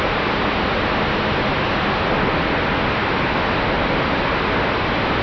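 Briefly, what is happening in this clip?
Steady loud rush of wind and propeller noise picked up by a camera on a radio-controlled Top Flite P-51 Mustang model plane during a touch-and-go and flight. A faint steady motor tone runs underneath.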